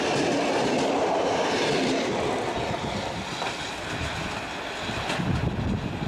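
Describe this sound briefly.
Romanian Class 40 electric locomotive passing at speed with its passenger coaches. A steady hum as the locomotive goes by gives way to the rumble and clickety-clack of the coach wheels over the rail joints.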